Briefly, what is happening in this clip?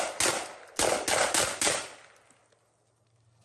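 AK-47 rifle in 7.62×39 mm firing long strings of rapid shots from a 100-round drum magazine.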